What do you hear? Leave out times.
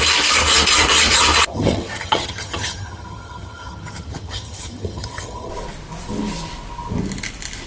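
Hand file scraping across the steel blade of a meat cleaver clamped in a vise.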